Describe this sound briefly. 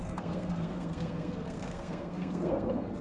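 A small boat's motor running at a steady hum, with water sloshing and splashing around the hull.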